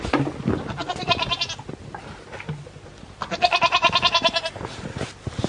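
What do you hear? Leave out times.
Goats bleating.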